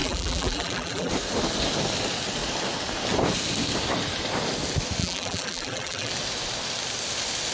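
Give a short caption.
Marinated bison hanger steak sizzling on a hot cast iron grill grate over charcoal: a steady hiss with a few small pops.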